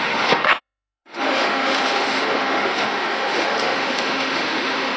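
A machine running steadily with a low hum. The sound cuts out completely for about half a second, about a second in.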